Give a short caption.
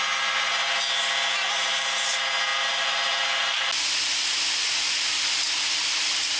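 Electric trim router running and cutting into pine boards, a steady high motor whine with many overtones and the rasp of the bit in the wood.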